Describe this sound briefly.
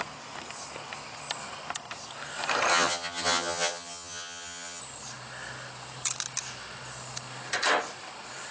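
Handling noise from a handheld camera being moved and turned around: scattered knocks, clicks and rubbing.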